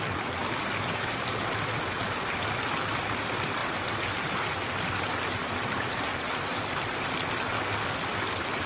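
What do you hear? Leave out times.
Steady, unbroken rushing noise like a flowing stream, holding the same level throughout.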